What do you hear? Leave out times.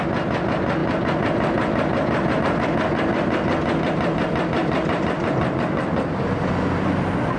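Hydraulic breaker on a Caterpillar 336F excavator hammering concrete in rapid, steady blows, with the excavator's diesel engine running under load. The hammering pauses and changes briefly a couple of times as the chisel is reset.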